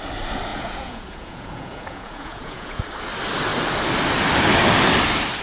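Small Baltic Sea waves breaking and washing up a sandy shore, a steady surf wash that swells louder over the second half and drops away just before the end.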